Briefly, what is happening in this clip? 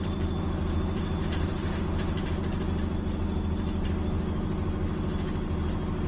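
Bristol LH single-deck bus engine running steadily under way, heard from inside the saloon, with intermittent high rattles.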